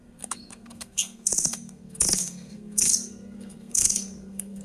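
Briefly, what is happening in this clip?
Blue nuthatch giving short, sharp, high-pitched call notes, singly and in quick pairs, at irregular intervals, with light clicks in between from the bird moving about its cage.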